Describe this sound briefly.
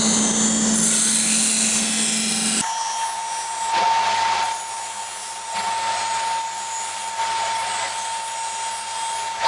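Large powered grinding wheel running with a steady hum while a steel knife blade is ground against it, a dense grinding noise.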